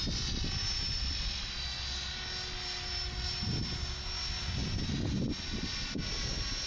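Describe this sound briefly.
Electric Align T-Rex 450 Pro V2 RC helicopter flying overhead with a steady high whine from its motor and rotor head. Its main blades are running out of track, which the pilots blame for its noise.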